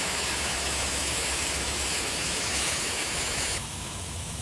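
Two cans of compressed-air duster, held upside down, hissing steadily as they spray out liquid propellant. About four seconds in the hiss drops suddenly to a quieter level and carries on.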